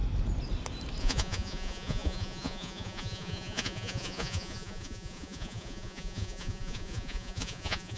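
Open-air wooden funeral pyre burning: a steady low rumble with scattered sharp crackles, while birds chirp faintly.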